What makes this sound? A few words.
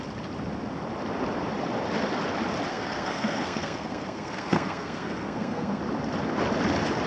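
sea waves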